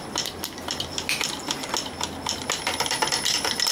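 Copeland Compliant scroll compressor running open with its fixed scroll removed, over a low motor hum: the unbolted orbiting scroll rattles and clatters loose in its housing. The clatter grows faster and louder near the end as the speed is turned up, a rough, unbalanced running that it doesn't like.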